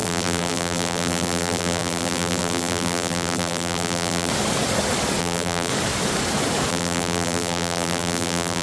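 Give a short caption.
Steady loud rush of river water pouring and splashing over boulders in a small cascade, right at the microphone.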